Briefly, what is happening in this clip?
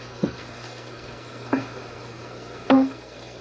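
Axe blows striking a spruce driftwood log as it is split: about five sharp knocks at uneven intervals, each with a short woody ring, over a steady low hum.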